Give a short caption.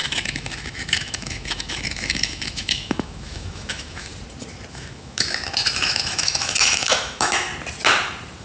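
A metal tool scraping and gouging pressed powder eyeshadow out of a palette pan. It comes as dry, scratchy rasps with sharp clicks of metal on the pan, in two spells.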